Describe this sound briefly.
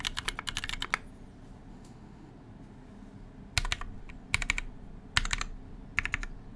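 Mechanical keyboard with lubed Kailh NK Cream switches on a full aluminium plate, under GMK keycaps, being typed on fast and steadily.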